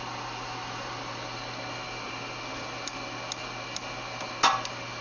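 ENCO 9 x 20 bench lathe running in reverse, its motor and belt drive humming steadily, with scattered light clicks and one louder clack nearly four and a half seconds in. The clicking is heard only in reverse, and the owner thinks it has something to do with the brass tensioner inside.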